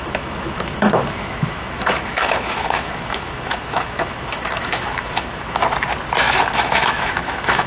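Paper rustling with scattered light clicks and taps from cash envelopes and bills being handled. The taps come closer together about five and a half seconds in.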